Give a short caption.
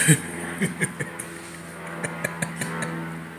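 Upturned plastic cup being nosed and shoved about on a hardwood floor by a border collie puppy: irregular clatters, knocks and scrapes.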